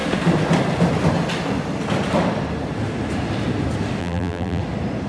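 Paris Métro train running past along a station platform, its wheels rumbling on the rails, with scattered sharp clicks over the first half.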